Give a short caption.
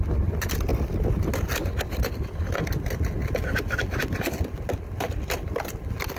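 Ice and packed snow cracking and crunching as they are knocked and scraped off a truck's windshield wiper blades by hand: many sharp, irregular cracks and clicks over a steady low rumble.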